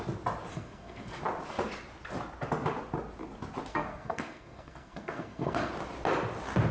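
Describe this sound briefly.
Knobby bicycle tyre being worked onto a wheel rim by hand: irregular rubber rubbing and squeaking against the rim.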